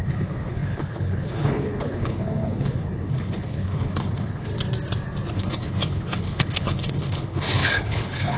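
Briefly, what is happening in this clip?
A slender metal pick scraping and ticking against a cast aluminum piece as leftover plaster investment is dug out of its crevices: irregular small scratches and clicks.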